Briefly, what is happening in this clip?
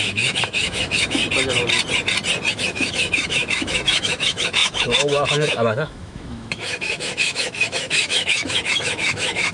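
Hand file scraping in quick back-and-forth strokes across the edge of a hand-forged iron axe head, filing it sharp. A few sharp knocks come first.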